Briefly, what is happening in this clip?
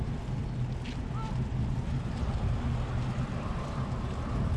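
Steady wind rumble buffeting the microphone while cycling.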